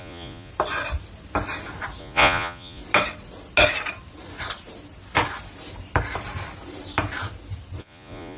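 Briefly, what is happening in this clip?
Metal spoon stirring a thick yogurt-and-starch slime in a porcelain bowl, clinking and scraping against the bowl at irregular intervals.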